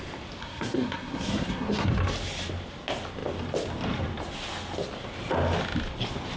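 Scattered knocks, thumps and rustles of people moving about a room, with a louder knock about five and a half seconds in.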